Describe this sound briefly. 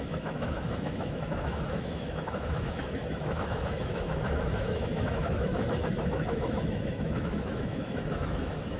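Freight train tank cars rolling past.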